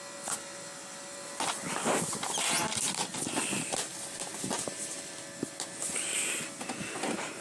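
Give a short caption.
Plastic DVD cases being handled and opened: irregular clicks, knocks and short scraping rustles as the cases are picked up, flipped and knocked against each other.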